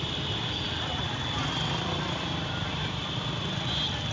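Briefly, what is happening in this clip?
Dense street crowd moving with motorcycles and three-wheeled taxis: a steady din of engines and voices.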